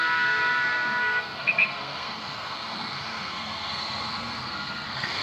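A vehicle horn held in one long blast that cuts off about a second in, followed by two quick short high beeps. After that comes the steady noise of cars and a motorcycle driving past, with a short rising tone near the end.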